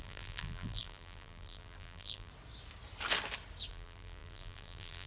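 Dry sticks and branches rustling and crackling as they are picked up and handled by hand, with one louder crunch about three and a half seconds in.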